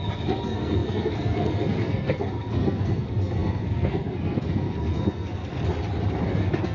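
Pesa Twist articulated low-floor tram rolling past close by through a curve. A continuous low rumble of wheels on rail runs under a steady high whine.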